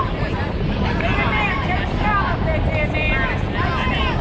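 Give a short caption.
Young children's voices calling out at intervals, high-pitched and scattered, over a steady low rumble.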